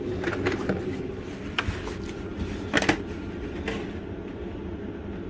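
Handling noises from taking a model train locomotive in its plastic tray out of a cardboard box: a few light knocks and rustles, the loudest a little past two and a half seconds in, over a steady low hum.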